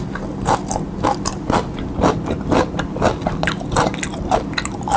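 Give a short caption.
Close-miked eating of cold spicy yeolmu bibim-guksu noodles: steady chewing and crunching, with a constant stream of quick wet mouth clicks.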